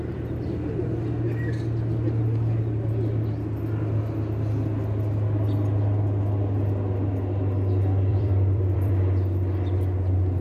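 Low, steady hum of a motor vehicle's engine running, growing slightly louder over several seconds.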